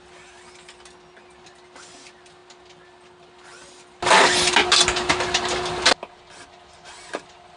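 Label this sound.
cordless drill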